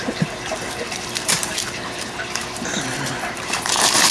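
Strands of beaded and pearl necklaces clicking against each other as they are pulled out of a tangle, with a plastic mailer bag rustling louder near the end.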